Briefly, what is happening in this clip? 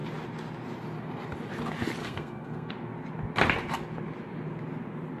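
Glossy restaurant menu pages being handled and turned.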